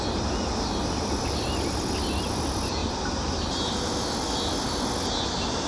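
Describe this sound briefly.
Insects trilling in a prairie chorus.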